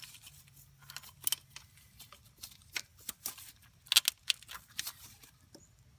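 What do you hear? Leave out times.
Adjustable wrench clinking and scraping against a turbo oil line banjo bolt and the metal around it while it is fitted and worked in a tight engine bay. The clicks come at irregular moments.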